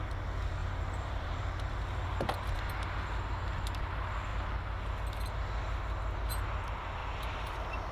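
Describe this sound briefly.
Semi truck's diesel engine idling steadily, close by: a loud, even low rumble.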